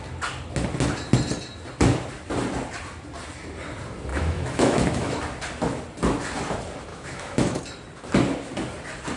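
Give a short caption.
Boxing gloves landing on gloves, arms and headgear during sparring: a dozen or so sharp thuds and slaps at irregular intervals.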